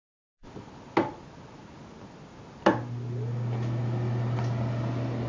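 A switch clicks twice, and with the second click a bathroom exhaust fan starts up and runs with a steady low hum.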